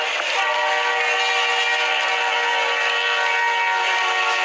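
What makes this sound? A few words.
train horn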